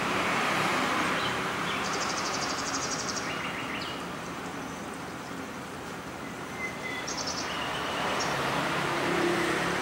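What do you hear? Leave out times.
Outdoor ambience.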